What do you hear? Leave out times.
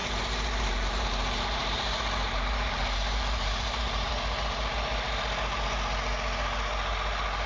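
Diesel locomotives pushing a Union Pacific rotary snowplow pass close by: a steady, heavy, pulsing engine rumble under a loud rushing hiss of blown snow.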